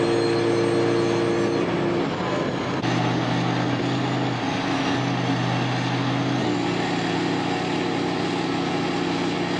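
Hooklift truck engine running at raised revs to drive the hydraulics as the hook arm lowers a roll-off container onto the trailer. Its steady hum drops to a lower pitch about two seconds in, then runs on steadily.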